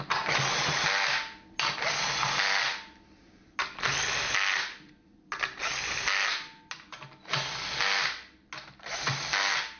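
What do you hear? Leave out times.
Cordless drill with a socket spinning the bolts of a transmission oil pan down.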